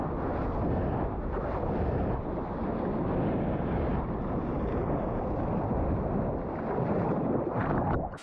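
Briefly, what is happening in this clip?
Water sloshing and rushing against a GoPro held at the surface, heard as a heavy low rumble.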